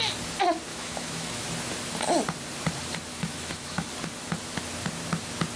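A baby making a few short babbling vocal sounds, then a run of soft pats on the baby's back, about two a second, from about halfway through: back-patting to bring up a burp.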